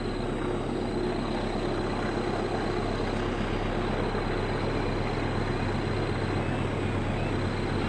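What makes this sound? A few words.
diesel locomotive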